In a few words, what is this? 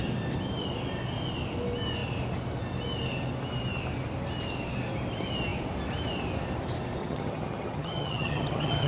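birds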